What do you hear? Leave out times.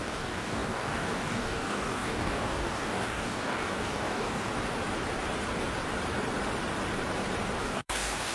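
Steady rain falling, an even hiss of many drops.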